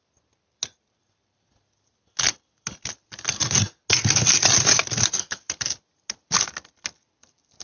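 Camera handling noise: rubbing, scraping and rustling right against the microphone. It starts with a couple of sharp clicks, turns into a dense stretch of scraping about three and a half to five and a half seconds in, the loudest part, and ends with more scattered clicks.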